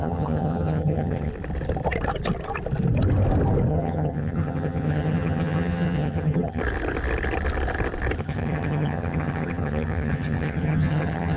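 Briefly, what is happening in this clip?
Muffled underwater noise through a diving camera's housing: water rushing and sloshing against it in slow swells, with scattered sharp clicks.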